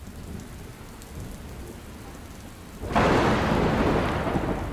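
Thunderstorm: low rumbling thunder over steady rain, then a sudden loud thunderclap about three seconds in that slowly dies away.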